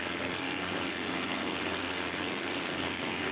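Steady, loud rushing of strong wind on the microphone, even and unbroken.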